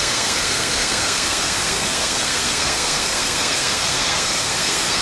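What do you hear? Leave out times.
Steady static-like hiss with faint high whining tones.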